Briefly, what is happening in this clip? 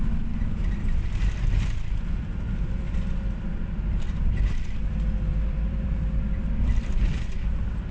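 Steady low rumble of a moving passenger vehicle heard from inside the cabin, with occasional sharp rattles and knocks.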